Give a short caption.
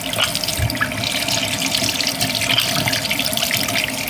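Bathroom sink tap running, its stream splashing over hands being rinsed of shampoo and into the basin.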